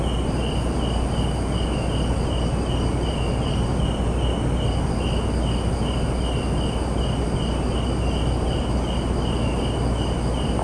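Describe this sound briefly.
Night insects, crickets among them.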